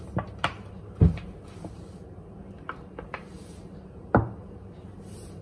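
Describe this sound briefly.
Scattered light taps and knocks of a ceramic mug against a bowl, with a flour bag being handled as flour is scooped and poured.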